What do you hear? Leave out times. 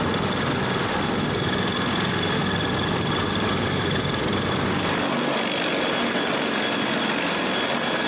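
Heavy-lift helicopter's turbine engines and rotor running, with a steady high whine over the rotor and engine noise; the level shifts a few times.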